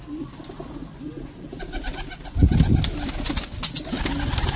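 Domestic pigeons cooing. About halfway through, a louder low rumble of handling noise comes in, with scattered sharp clicks after it.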